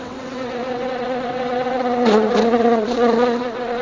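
A honeybee buzzing in one steady hum that wavers slightly in pitch. A few faint clicks come in the second half.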